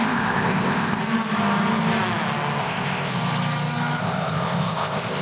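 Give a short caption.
A pack of Bumblebee-class compact stock cars racing on a short oval, several engines running hard together, their pitch rising and falling as the cars pass and lift through the turns.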